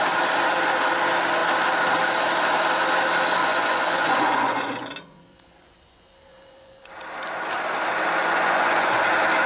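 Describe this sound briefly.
Metal-cutting band saw running, its worn blade cutting steadily through the hardened steel of a splitting wedge's head.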